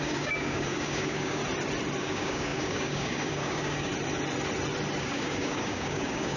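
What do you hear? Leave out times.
A four-color printing machine for nonwoven and plastic film running steadily, its rollers feeding printed film: an even mechanical drone with a low hum and a faint high whine.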